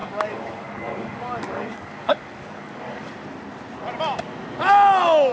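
People's voices calling out, with one loud, drawn-out shout near the end whose pitch falls. A single sharp knock comes about two seconds in.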